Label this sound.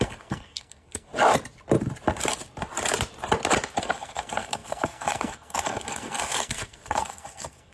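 card packaging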